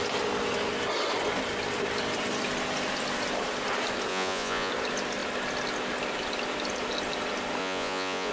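Aquarium water trickling and splashing steadily, with small drips throughout. There is a short, louder burst of noise about a second in.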